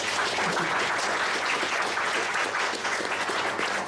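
Audience applauding: many people clapping at once, a dense, even patter of claps.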